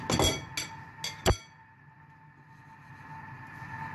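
A metal fork clinking against a ceramic bowl of beaten egg about four times in the first second and a half, the last clink the loudest.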